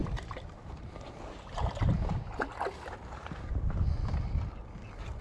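Wind rumbling on an action-camera microphone, with scattered clicks and light splashing as a hooked rainbow trout is reeled in on a spinning rod.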